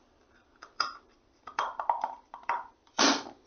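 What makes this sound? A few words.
headlamp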